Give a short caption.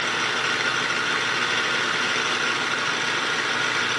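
Metal lathe running at a steady speed, its motor and gear train giving an even hum made of several fixed tones, while a narrow tool cuts into the small spinning workpiece.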